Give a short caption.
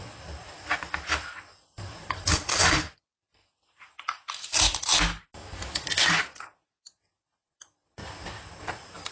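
Velcro on plastic toy fruits and vegetables ripping apart as a plastic toy knife cuts through them.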